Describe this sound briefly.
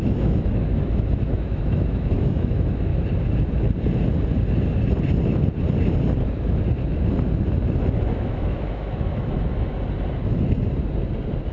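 Car driving on a paved road, heard from a camera mounted on its bonnet: a steady low rumble with wind buffeting the microphone, rising and falling a little.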